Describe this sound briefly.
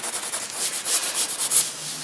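Graphite pencil shading on drawing paper: rapid, short scratchy hatching strokes of the lead rubbing across the sheet.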